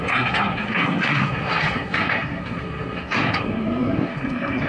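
Crawler excavator at work: a run of sharp clanks and knocks, the loudest about three and a half seconds in, after which its engine settles into a steady tone.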